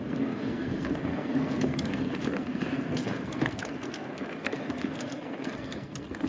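Mountain bike rolling over a dirt forest singletrack: a steady tyre hum on the dirt, with scattered clicks and rattles from the bike over bumps and roots.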